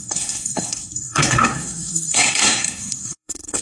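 Melted butter sizzling in a nonstick pan while a wooden spatula stirs it, with two louder scrapes of the spatula about a second and a half and two and a half seconds in.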